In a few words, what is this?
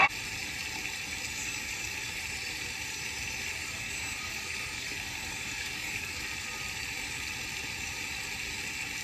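hiss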